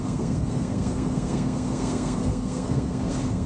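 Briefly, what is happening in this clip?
Motorboat under way through choppy water, its engine hum under heavy wind buffeting on the microphone and the rush of water past the hull.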